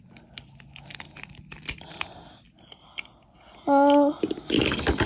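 Light plastic clicks as Beyblade parts are snapped together by hand. About five seconds in comes a loud, short clatter as the top is set spinning on a hardwood floor.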